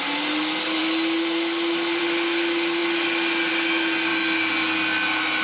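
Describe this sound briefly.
Electric power pipe threading machine running.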